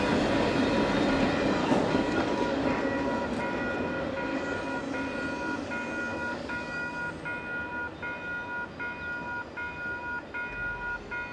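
Freight train's cars rolling past, the rumble of steel wheels on rail fading as the end of the train moves away. Under it, a railway grade-crossing warning bell rings steadily, about one and a half strikes a second, and stands out more plainly as the train noise dies down.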